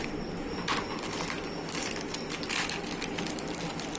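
Small clear plastic packet crinkling and rustling as it is handled, in short irregular bursts.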